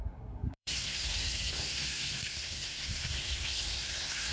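Chuck roast searing in olive oil and butter in a non-stick frying pan: a steady sizzle that cuts in suddenly about a second in, after a quiet start.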